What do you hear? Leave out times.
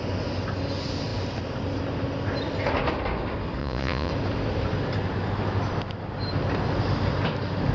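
Hydraulic excavator engine running under load while its demolition grapple handles and drops scrap steel plate from double-walled oil tanks: metal scraping, squealing and clanging.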